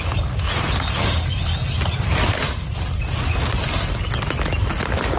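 Footsteps pushing through dense grass and ferns: leaves and stems rustling and swishing, with sharp snaps and cracks that come more often near the end, over a steady low rumble.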